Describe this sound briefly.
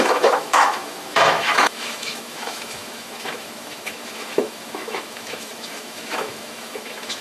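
Kitchen handling sounds: irregular plastic clicks, knocks and rustles as a food-storage container's lid is taken off and cloth-wrapped vegetables are lifted out.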